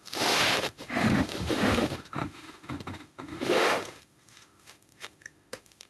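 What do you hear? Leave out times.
A cat crunching dry kibble.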